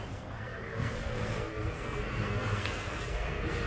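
Steady background rumble and hiss, typical of traffic or a busy market, growing slightly louder about a second in.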